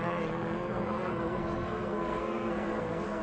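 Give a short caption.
Engines of racing speedboats running flat out.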